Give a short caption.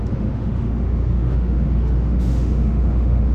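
Inside a Solaris Urbino 18 III articulated city bus under way: steady diesel engine and road noise.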